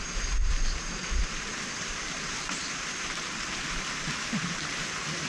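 Steady outdoor hiss, with low rumbles in the first second and a half and a single sharp click a little before the middle.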